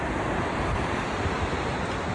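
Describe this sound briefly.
Steady rush of a fast, rocky mountain river.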